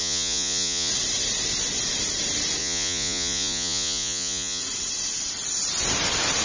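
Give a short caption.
Steady air hiss from an industrial powder vacuum-conveying and dosing system.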